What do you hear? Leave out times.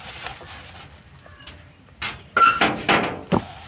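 A woven rope cot creaking and rustling as a person turns over on it.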